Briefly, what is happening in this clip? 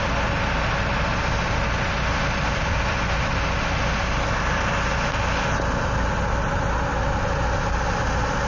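Heavy diesel machinery running steadily: a Hyundai 140LC-7 crawler excavator's engine working as it climbs onto a lowbed truck, with a backhoe loader running alongside.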